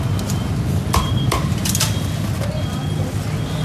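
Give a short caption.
Cleaver chopping crisp-skinned roast pork on a thick wooden chopping block.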